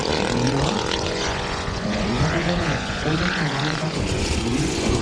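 Valach VM 120 B2-4T two-cylinder four-stroke petrol engine and propeller of a giant-scale RC Zlin XII model in flight, a steady drone.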